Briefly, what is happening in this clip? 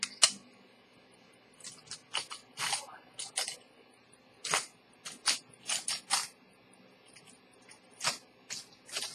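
Sharp light clicks and taps at irregular intervals, several coming in quick clusters of two or three.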